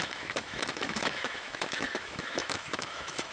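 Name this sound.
camera handling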